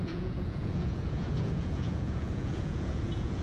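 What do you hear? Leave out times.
Bajaj Pulsar 180 motorcycle's single-cylinder engine running while riding, with a steady low rumble of engine and road noise.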